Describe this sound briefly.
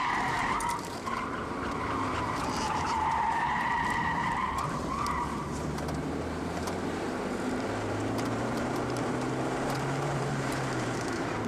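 A stock Ford Escort's engine revving up and down through an autocross run, heard from inside the car, with the tyres squealing in repeated bursts through the cone turns.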